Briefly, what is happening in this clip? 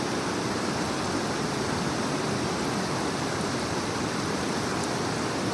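Creek water rushing over rocks in shallow rapids: a steady, unbroken rush.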